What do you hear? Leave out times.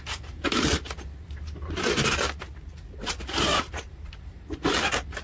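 Sharp knocks and taps on wood as a wooden birdhouse is handled and assembled.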